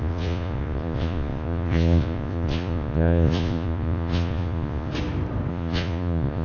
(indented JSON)
{
  "title": "returning to the Alexanderplatz TV tower in winter, Aporee workshop",
  "date": "2010-02-01 13:37:00",
  "description": "radio aporee sound tracks workshop GPS positioning walk part 6 winter 2010",
  "latitude": "52.52",
  "longitude": "13.41",
  "altitude": "43",
  "timezone": "Europe/Tallinn"
}